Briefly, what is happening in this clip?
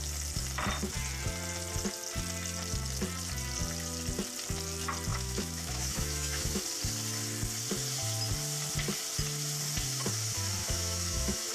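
Oil sizzling in a stainless steel pan as chopped green chilies and boiled potato pieces fry and are stirred.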